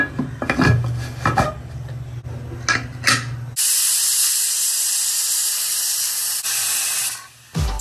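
A few sharp metal clicks and clanks from the aluminium pressure cooker's lid and weight over a low hum. Then, a little under four seconds in, the cooker whistles: a loud, steady steam hiss through the weight valve for about three and a half seconds, as the cooker comes up to pressure.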